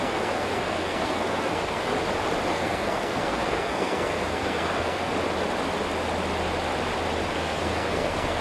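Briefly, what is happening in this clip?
Shallow creek water rushing steadily over rocks in a fast riffle.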